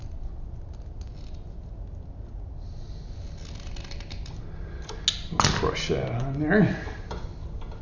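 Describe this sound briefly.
Scattered clicks and snips of a hand wire crimper/stripper and of electrical wires and connectors being handled, over a steady low hum.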